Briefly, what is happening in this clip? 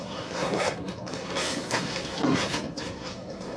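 Zipper on a padded soft crossbow case pulled open in several pulls, with the nylon fabric rustling as the case is handled.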